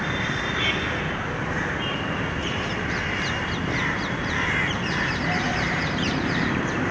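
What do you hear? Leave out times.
Crows cawing over a steady low background rumble.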